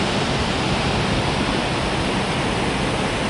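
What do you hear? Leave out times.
Steady low hum of a large ferry's machinery and funnel exhaust under a broad rushing noise on the open deck.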